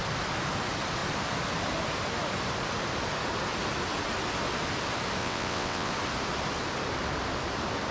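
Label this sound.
waterfall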